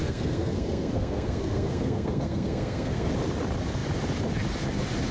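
Steady rush of water cascading over rock ledges into a lagoon, mixed with wind buffeting the microphone.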